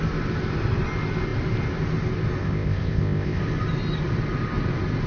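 Steady road and engine noise of a moving car heard from inside its cabin, with a low rumble.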